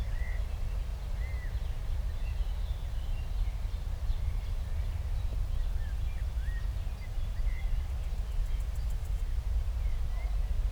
14:00 Berlin, Buch, Mittelbruch / Torfstich 1